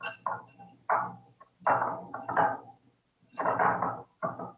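A hand tossing thin zucchini slices in a glass bowl to coat them with olive oil: soft, irregular bursts of rustling and light clinks in four short clusters.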